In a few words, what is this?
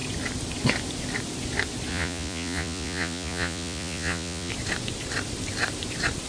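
cat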